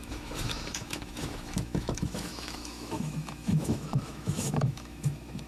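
Scattered clicks and light knocks of a plastic housing and circuit board being handled as the board is worked loose, with a denser run of them about three to four and a half seconds in.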